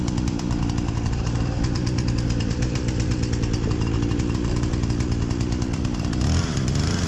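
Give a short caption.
Two-stroke gasoline chainsaw cutting through a log.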